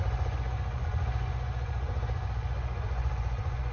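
Swaraj 724 FE tractor's two-cylinder diesel engine running steadily under load with an even, rapid throb as it pulls a tine cultivator through the soil.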